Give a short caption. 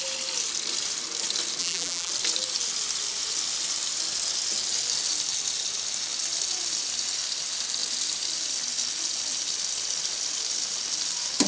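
Kitchen faucet running steadily into a stainless steel sink, the stream splashing over meat being rinsed by hand.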